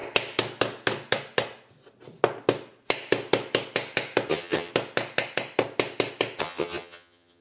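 Kitchen knife blade smacking rapidly against the glass of an iPhone 8 Plus, about five sharp clacks a second. Short breaks come around one and a half and two and a half seconds in, and the smacking stops about a second before the end.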